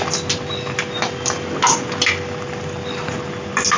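Hot deep-frying oil in an iron kadai sizzling with scattered crackles and pops over a faint steady hum; the crackling thickens near the end as the murukku goes toward the oil.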